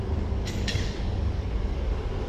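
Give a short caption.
Steady low rumble of city street traffic.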